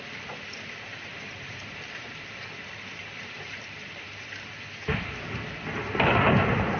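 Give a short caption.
Steady heavy rain hissing, with scattered small drop ticks.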